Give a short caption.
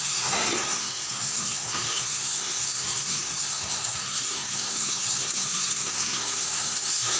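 Electric arc welding: the arc crackles and hisses steadily as the weld is run, with a low steady hum underneath.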